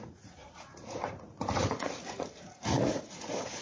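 Cardboard box being handled, rustling and scraping, with one sharp knock about three seconds in.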